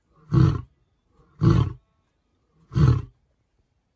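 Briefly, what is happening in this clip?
Male lion roaring.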